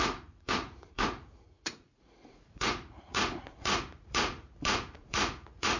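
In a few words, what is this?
hammer on anvil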